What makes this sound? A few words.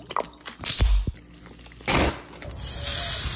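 grilling meat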